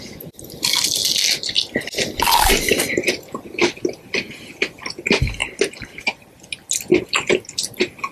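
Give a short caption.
Close-miked eating.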